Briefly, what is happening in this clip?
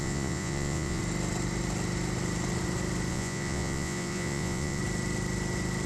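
Kawasaki Vulcan 900 Classic SE's V-twin engine running steadily while cruising, its note creeping slightly higher over the stretch.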